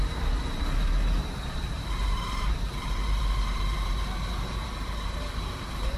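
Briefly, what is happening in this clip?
Hino truck's diesel engine running at low revs as the truck reverses slowly, a steady low rumble with little change.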